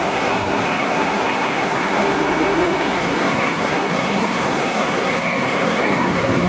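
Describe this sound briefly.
EMR Regional diesel multiple unit moving off past the platform.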